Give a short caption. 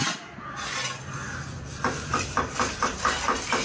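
A steel plastering trowel working cement plaster along a wall corner.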